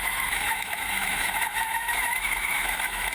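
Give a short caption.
Dirt late model's V8 racing engine running hard, heard from inside the cockpit as one loud, steady, unbroken din mixed with wind and track noise.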